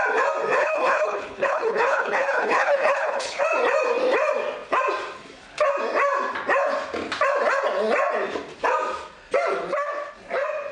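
A dog barking repeatedly in quick runs of pitched yaps with short pauses between runs, coaxed into barking on cue.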